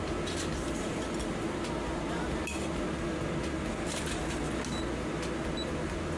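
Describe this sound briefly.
A few light clinks of a utensil against the metal air fryer basket and a plate as hash browns are lifted out, over a steady fan hum.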